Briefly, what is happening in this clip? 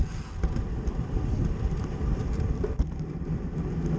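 Steady rushing noise of a bicycle ridden at race speed: wind over the microphone and tyre rumble on the road.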